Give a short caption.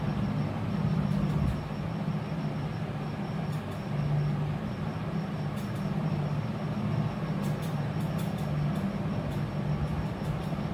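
Steady low machine-like hum over a constant rushing background noise, with a few faint scattered ticks.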